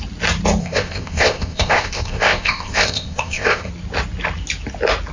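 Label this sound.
chewing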